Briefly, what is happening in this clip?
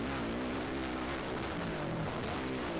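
Honda motocross bike's engine revving hard, the pitch climbing and falling again and again as the rider works the throttle and gears around the track.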